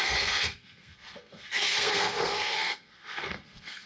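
Aerosol cleaner sprayed from a spray can in two hissing bursts of about a second each, one at the start and one about two seconds in, followed by faint rubbing of a paper towel near the end.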